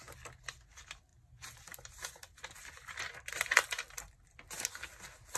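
Paper pages of a handmade junk journal being turned and handled: soft rustling and crinkling, uneven, with the sharpest rustle about three and a half seconds in.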